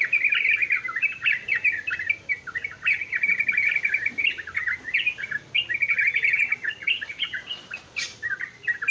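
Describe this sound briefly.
Yellow-vented bulbuls singing: quick chattering notes strung into phrases.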